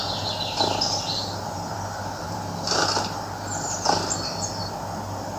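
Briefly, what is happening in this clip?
Birdsong from a bird video playing through a tablet's small speaker: twittering chirps over a steady low hum. A few short clicks or taps come between the chirps.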